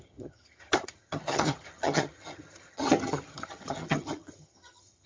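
Scattered knocks and scuffs of close handling as a rubber dehorning band is stretched with an elastrator and worked onto a goat's horn in a wooden stall.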